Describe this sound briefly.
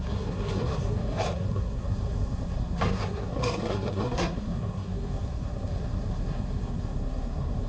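Komatsu PC300 excavator working an Xcentric Ripper into rock, a steady low machine drone throughout.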